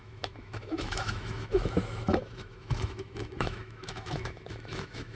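Handling noise: a few sharp clicks and light knocks with faint rustling as a handheld camera is moved low along a car's side sill, the sharpest click a little under three and a half seconds in. A faint steady low hum runs underneath.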